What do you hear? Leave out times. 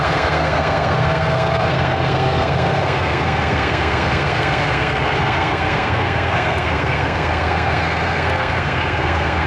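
Heavy diesel farm machinery running steadily under load, a continuous engine drone.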